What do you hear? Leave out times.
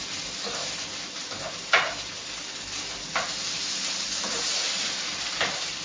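Green beans and onion sizzling as they fry in oil in a pan, with a utensil knocking and scraping against the pan now and then as they are stirred.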